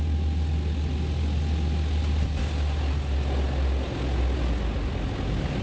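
Steady, loud drone of a small turboprop airliner's engines and airflow, heard from inside the passenger cabin, with a deep low rumble.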